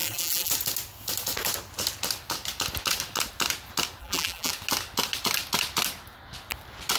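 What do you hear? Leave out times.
Airsoft guns firing.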